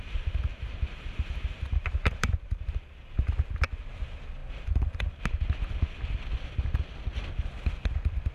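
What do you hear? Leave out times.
Mountain bike rolling fast down a dry dirt singletrack: steady wind rumble on the microphone with the hiss of tyres on dirt.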